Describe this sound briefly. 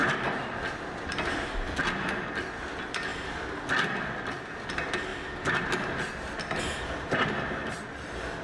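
1869 Otto & Langen atmospheric free-piston gas engine running. Its mechanism and clutch make a continuous clatter.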